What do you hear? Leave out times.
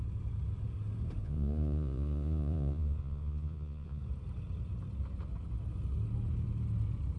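Engines of small classic open-top sports cars, MG Midgets among them, running at low revs as they pull away one after another.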